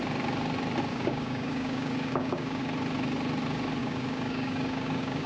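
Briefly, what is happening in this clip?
A car engine idling steadily.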